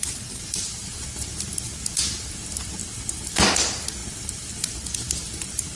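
Wood fire in a fireplace crackling: a steady low rumble with scattered sharp crackles, and one loud pop a little past the middle.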